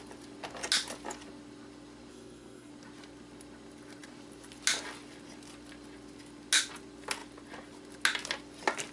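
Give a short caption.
Hand wire cutters snipping wires and ribbon cable loose from circuit boards, with the rattle of boards and loose wires being handled.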